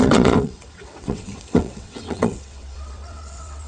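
A loud quick clatter of knocks, then several separate sharp knocks, from pork being cut and handled with a knife on a pickup truck's plastic bed liner and tailgate. A low steady hum comes in after about two and a half seconds.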